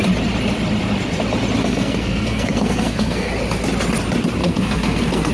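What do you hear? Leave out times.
Small park train running along its track, heard from an open passenger car: a steady low rumble with frequent short clicks.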